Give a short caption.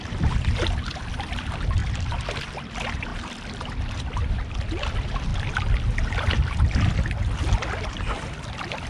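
Small waves lapping and splashing against shoreline rocks, many little irregular splashes, with wind buffeting the microphone as an uneven low rumble.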